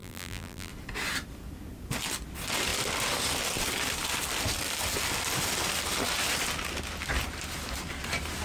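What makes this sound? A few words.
tissue paper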